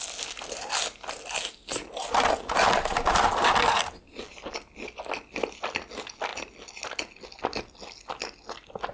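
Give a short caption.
Close-miked eating: bites and chewing of a McDonald's triple cheeseburger dipped in sauce, and of french fries.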